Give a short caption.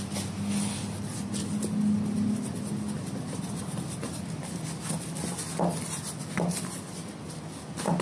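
Hands pressing and patting pizza dough flat on a floured worktop.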